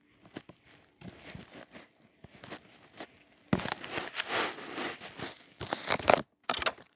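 Handling noise of plush toys being moved across a carpet by hand: irregular rustling and brushing with light knocks, in bursts, the longest from about three and a half seconds in.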